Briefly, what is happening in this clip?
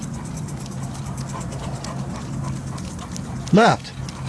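A dog sulky rolls along asphalt behind a trotting Great Dane, with a steady low rolling hum and a quick run of light ticks from the dog's feet on the pavement.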